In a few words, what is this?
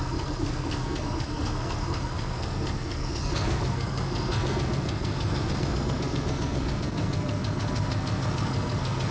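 truck engine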